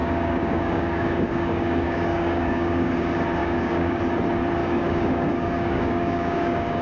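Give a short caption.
Running noise heard inside the motor car of a JR East E231 series electric train moving at a steady speed.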